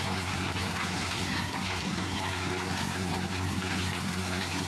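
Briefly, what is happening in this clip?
Matisa R 21 ballast regulator at work: its diesel engine runs with a steady low hum under a continuous hiss and rattle of ballast stones being ploughed and swept.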